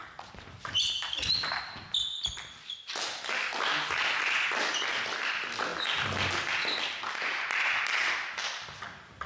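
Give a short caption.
Table tennis rally: the celluloid-type ball is struck by the bats and bounces on the table in sharp clicks, with short squeaks typical of sports shoes on a hall floor.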